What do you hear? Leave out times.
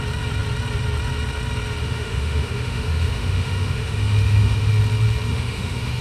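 Variable-speed electric drill running steadily as its bit drills out the die-cast metal rivet post on a Hot Wheels car's base, a steady motor whine.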